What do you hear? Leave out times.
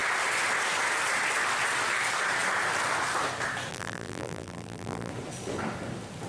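An audience applauding.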